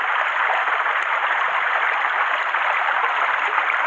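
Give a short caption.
Shallow mountain stream running over rocks, a steady rush of water close by, with a few faint clicks of handling.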